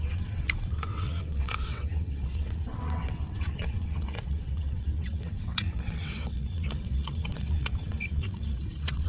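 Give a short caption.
A person chewing grilled pork head meat, with scattered wet smacks and small clicks from the mouth over a steady low rumble.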